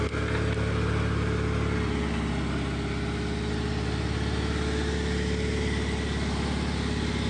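Engine of a homemade mini crane running steadily at idle, with a steady whining tone over the engine note. A single click comes just after the start.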